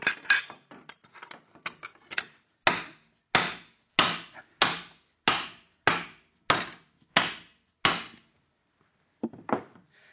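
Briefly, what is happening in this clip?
Hammer blows on a metal fender-mount strip clamped in a bench vise, bending and straightening it into shape.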